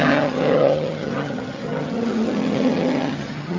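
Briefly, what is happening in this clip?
BMW 3 Series drift cars' engines revving up and down over and over as the cars slide sideways, with tyres skidding on the wet asphalt.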